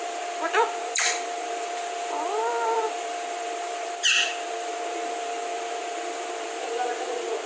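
Alexandrine parakeet calling: a few short squawks and whistled calls, with two sharp high shrieks about half a second in and about three and a half seconds in, and softer chatter near the end.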